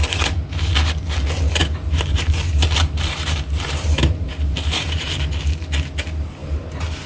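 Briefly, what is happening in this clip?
Gritty scraping and rustling of fried bread slices (torrijas) being pressed and turned in granulated cinnamon sugar on a ceramic plate, with small clicks as they are set down. It comes in two spells, with a lull in between.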